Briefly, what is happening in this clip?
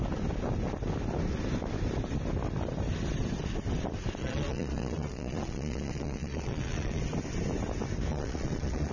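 Steady wind buffeting the microphone while riding along a street on a motorbike, with the road and engine noise blended beneath it.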